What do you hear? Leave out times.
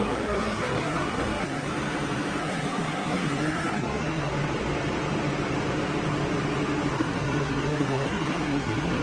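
Steady mechanical hum and rush of air from a cooling or ventilation unit.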